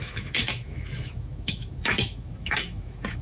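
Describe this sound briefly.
Parts of a Marshal 889 motorcycle headlight, the chrome rim and the lens-and-reflector unit, clicking and tapping as they are pressed and fitted together by hand. There are about nine sharp, irregular clicks.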